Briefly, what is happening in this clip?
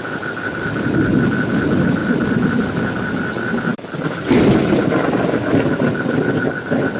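Thunderstorm with steady rain.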